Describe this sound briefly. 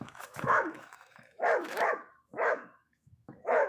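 Excited American Staffordshire terrier–pit bull mix barking close by.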